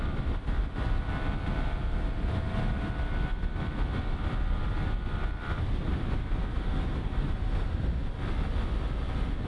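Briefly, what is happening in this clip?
Yamaha sport motorcycle's engine pulling up through fourth, fifth and sixth gear on the road.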